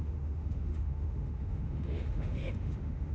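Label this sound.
car interior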